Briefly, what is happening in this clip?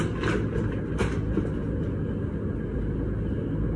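Steady low machine hum in a kitchen.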